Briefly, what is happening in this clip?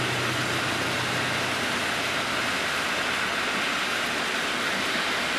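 Steady road and engine noise heard inside a car driving on a snow-covered highway.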